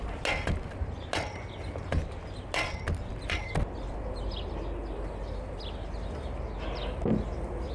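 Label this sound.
cutting board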